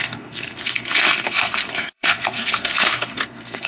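Foil wrapper of a Panini Elite football card pack being torn open and crinkled by hand: a run of crackling and tearing with many small sharp crinkles. It breaks off for an instant about halfway through.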